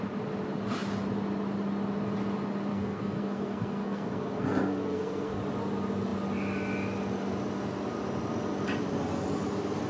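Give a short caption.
Engine running steadily with a low, even hum.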